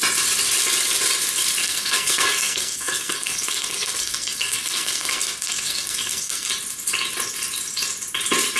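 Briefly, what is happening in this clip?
Hot sesame oil sizzling and spattering in the preheated stainless-steel pot of a Lidl Silvercrest multicooker on its sear setting: a dense crackle that slowly dies down. Oil poured into the ceramic pot of the Cecotec cooker beside it does not spatter.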